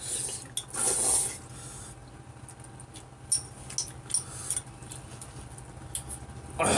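Slurping of Chapagetti noodles: a couple of hissy slurps in the first second or two and another near the end. In between come sharp clicks of chopsticks against bowls.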